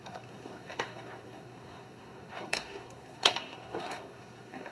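A handful of short, light clicks and taps from an oscilloscope probe and clip leads being handled and clipped on onto wires on a workbench, the sharpest about three and a half seconds in.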